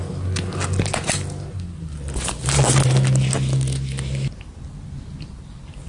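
Handling noise as the overhead camera is taken down and moved: two sharp clicks in quick succession just over half a second in, then a rustle. Under it is a low steady hum that stops about three quarters of the way through.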